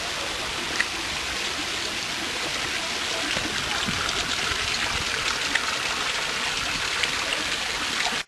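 Steady rushing of running water, like a stream flowing among boulders, with a brief dropout near the end.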